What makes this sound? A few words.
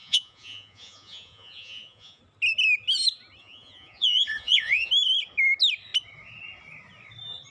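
magpie-robin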